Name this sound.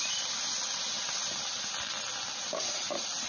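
frying food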